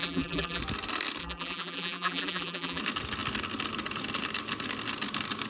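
Countertop blender motor running steadily at speed, churning a full glass jug of nance pulp with water and sugar.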